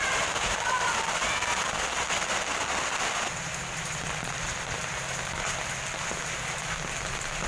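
Steady rain falling on paving and plants. About three and a half seconds in it cuts suddenly to quieter rain with scattered single drips.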